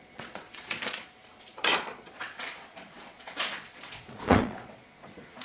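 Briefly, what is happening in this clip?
Hard cheese being grated by hand on a metal grater, a faint quick rasping.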